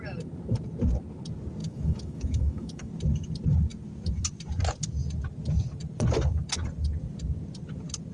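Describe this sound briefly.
Car driving, heard from inside the cabin: a low steady rumble of engine and road.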